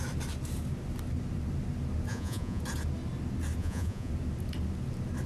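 A marker writing on a paper cup: a series of short, faint scratching strokes, with a low steady hum underneath.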